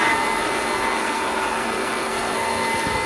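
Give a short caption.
Caterpillar 12M motor grader's diesel engine idling, heard close up beside the cab, with a steady whine held over the engine noise.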